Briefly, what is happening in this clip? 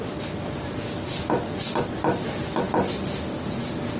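Tactile push buttons on a TS100 soldering iron clicking under a finger as the temperature setpoint is stepped up.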